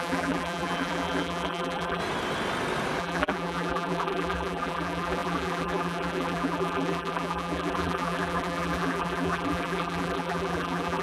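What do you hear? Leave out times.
CP Series 592 diesel multiple unit's engine running steadily at a constant level.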